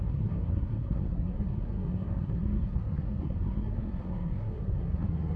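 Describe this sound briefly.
Honda X-ADV 750's parallel-twin engine running at a steady cruise, heard through a helmet-mounted camera.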